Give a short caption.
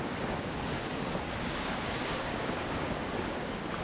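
Breaking surf and whitewater rushing over a capsizing kayak, with wind buffeting the microphone.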